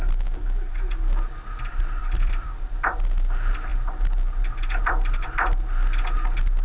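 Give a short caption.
1999 Subaru Forester driving slowly over a rough, rutted dirt track with loose stone, picked up by a camera on the roof.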